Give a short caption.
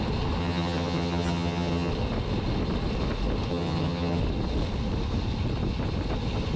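Steady, loud wind rushing over the microphone of a camera riding on a road bike at descending speed.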